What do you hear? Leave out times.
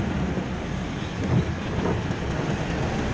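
Car driving through city traffic, heard from inside the car: a steady engine and road hum.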